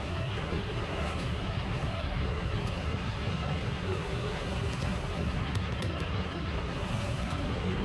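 Excavator's diesel engine and hydraulics running steadily as the bucket unloads wet pond mud into a steel dump-truck bed. There are a few sharp knocks about four and a half to five and a half seconds in.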